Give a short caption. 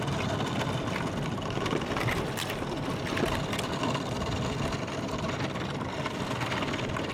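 Thin lake ice cracking and grinding against the bow of a PVC inflatable boat as it pushes through.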